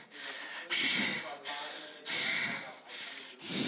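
A young woman breathing heavily and rapidly close to a handheld microphone, about two hard, noisy breaths a second.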